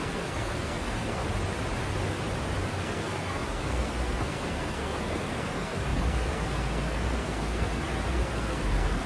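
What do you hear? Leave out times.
Steady rushing of a waterfall and rocky cascade, an even hiss of falling water with an uneven low rumble underneath.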